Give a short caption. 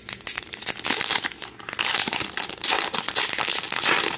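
Foil wrapper of a 2017 Topps Update Series hobby pack being torn open and crinkled by hand.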